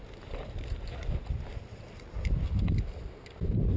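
Footsteps swishing through tall dry grass, with an uneven low wind rumble on the microphone and a few faint clicks.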